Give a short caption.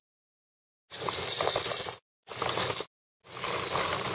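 Footsteps crunching over dry grass and stony ground, in short stretches broken by gaps of dead silence.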